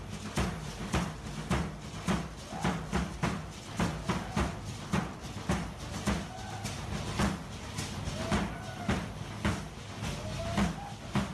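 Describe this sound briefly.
Matachines dance drums beaten in a steady, fast rhythm, with the clatter of the dancers' rattles and stamping feet over it.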